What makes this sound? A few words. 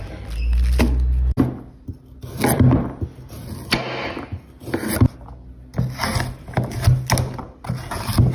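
knife chopping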